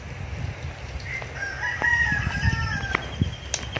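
A rooster crowing once, a single call of about two seconds starting about one and a half seconds in.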